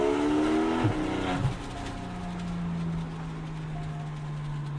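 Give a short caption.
Porsche 718 Spyder's naturally aspirated 4.0-litre flat-six with a Tubi Style catback exhaust, heard from inside the cabin as the car accelerates.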